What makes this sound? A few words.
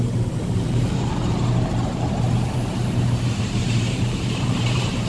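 background hum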